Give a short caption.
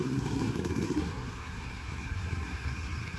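A vehicle engine running steadily.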